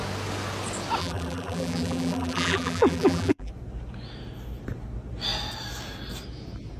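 A dog giving a few short, high whimpers in quick succession about three seconds in, over a steady low hum. After that there is quiet room tone.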